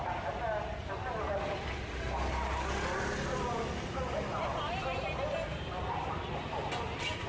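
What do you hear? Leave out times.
Busy street ambience.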